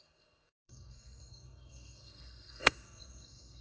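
A single sharp click of a seven iron striking a golf ball cleanly, ball then turf, about three seconds in; the shot is called "bang on". Birds chirp and a low steady rumble runs behind it.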